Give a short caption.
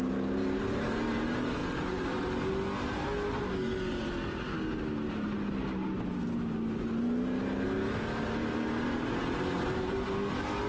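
Pro Truck race engine heard from inside the cab at race pace.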